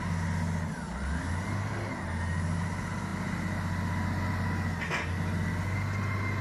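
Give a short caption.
Caterpillar 980C wheel loader's diesel engine running steadily under load as it works a large log with its fork.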